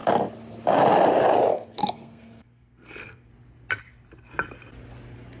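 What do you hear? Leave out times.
Bricks being set down and slid on a wooden pegboard marble ramp: scattered knocks and clicks.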